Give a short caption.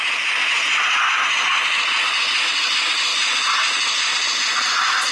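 N gauge model trains running on the layout's track: a steady whirring hiss of small electric motors and wheels on rail.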